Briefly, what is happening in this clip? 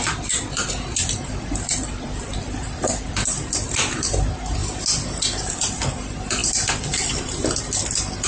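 Chopsticks clicking and tapping against plates and a plastic tray as food is picked up.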